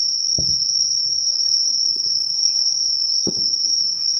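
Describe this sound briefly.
Insects singing in a steady, high, unbroken trill.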